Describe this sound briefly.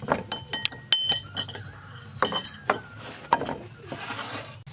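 A metal spoon clinking and scraping against an orange mortar and a ceramic plate in scattered taps.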